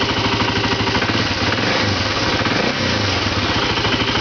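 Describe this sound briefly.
Fuel-injected single-cylinder Rotax engine of a BMW F650GS Dakar idling steadily through a Sebring aftermarket exhaust.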